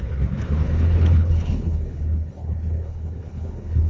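A passenger boat's engine running with a steady low rumble as the boat comes alongside the jetty, heard from on board. A louder rushing noise rides over it for about the first two seconds, then eases.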